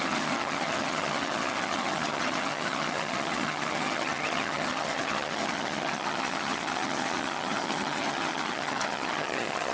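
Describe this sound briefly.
Shallow mountain stream flowing over rocks and gravel: a steady rushing of water.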